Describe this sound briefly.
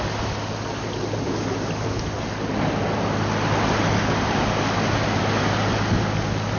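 A boat's engine running with a steady low drone, under wind on the microphone and seawater rushing past the hull.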